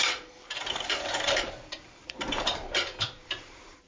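Self-retracting hose reel ratcheting as the torch hose rewinds onto it: two runs of rapid clicking from the reel's latch pawl, about a second in and again past the middle.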